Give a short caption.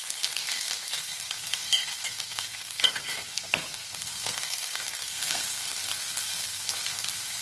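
Sliced onions dropping into hot mustard oil in a frying pan and sizzling, the frying hiss starting suddenly as they hit and running on steadily.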